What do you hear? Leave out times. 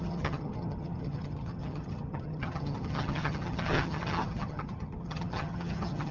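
Inside a Subaru Impreza rally car on a gravel stage: the turbocharged flat-four engine revs hard, its pitch climbing and dropping again and again through the gear changes. Gravel and stones crack and rattle against the underside of the car, with a heavy road rumble underneath.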